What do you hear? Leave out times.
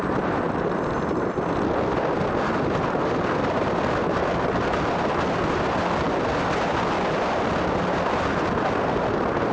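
Steady rush of wind buffeting the camera microphone, mixed with tyre and road noise, while riding a Qulbix Raptor electric bike at speed along a paved street.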